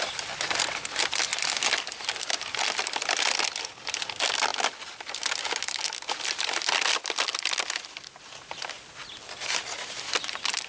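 Paper pollination bag crinkling and rustling as it is handled, wrapped around a corn tassel and fastened to the stalk. It makes a dense run of irregular crackles that eases off about seven and a half seconds in, with a few more near the end.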